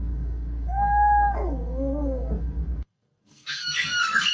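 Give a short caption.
A small dog howling.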